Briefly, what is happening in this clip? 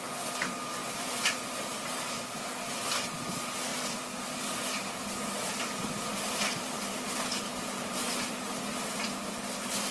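A trommel screen plant and hydraulic excavators running together: a steady diesel engine drone with a constant low hum, and scattered clatter of rock and dirt cuttings tumbling and dropping.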